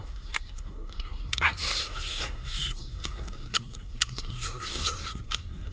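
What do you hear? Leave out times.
A person chewing and biting into cooked fish close to the microphone.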